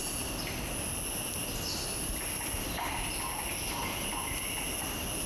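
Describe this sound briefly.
Forest daytime ambience.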